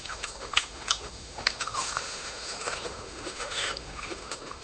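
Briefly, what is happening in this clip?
Close-up biting and chewing of deep-fried brown-sugar glutinous rice cakes (hongtang ciba) with a crisp fried crust: an irregular stream of short, sharp crunchy clicks.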